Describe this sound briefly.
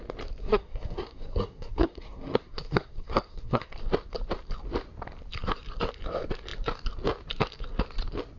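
Ice frozen with passion fruit pulp being bitten off a chunk and chewed, close to the microphones: dense, continuous crunching with no pauses.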